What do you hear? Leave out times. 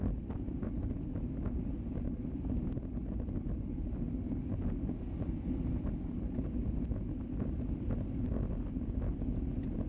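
Wind rushing over the microphone of a road bike's on-board action camera while riding in a pack, with a steady low rumble of tyres on asphalt and scattered small clicks and rattles.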